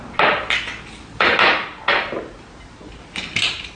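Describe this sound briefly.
Kitchen clatter: several sharp knocks and clinks of glass and plastic containers handled and set down on a benchtop.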